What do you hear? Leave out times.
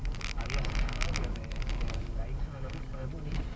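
A car's engine and road noise, a steady low rumble heard from inside the cabin as the car rolls slowly.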